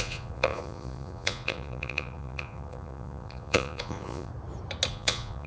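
Screwdriver and E-clip on a motorcycle footpeg's pivot pin: faint, irregular small metal clicks and taps as the clip is pushed onto the pin, the loudest about three and a half seconds in.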